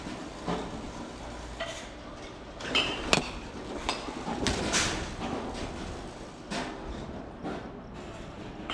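Batting cage noise: a steady low rumble with scattered sharp cracks and clanks of balls and bats. The loudest crack comes near the end.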